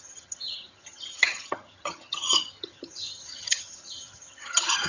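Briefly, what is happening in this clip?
Spoon and fork clinking and scraping on ceramic plates while eating rice and chicken adobo, in scattered sharp clicks.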